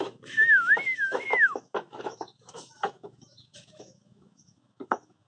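A single high whistle that wavers up and down in pitch for about a second, followed by scattered knocks and clatter on the wooden boards of the sheep pen.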